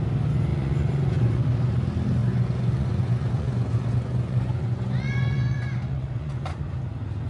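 Outdoor street ambience with a steady low motor hum. A short pitched tone comes in about five seconds in and lasts under a second.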